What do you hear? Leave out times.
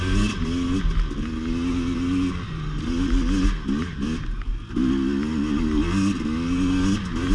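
2017 KTM 250 XC-W's two-stroke engine revving up and falling back over and over as it is ridden hard, with scattered clattering knocks.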